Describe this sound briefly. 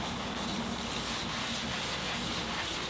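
Microfiber towel rubbing beeswax paste into a concrete countertop in circles, a steady scrubbing hiss close to the microphone.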